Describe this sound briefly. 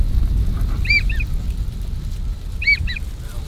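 Drake wigeon whistles.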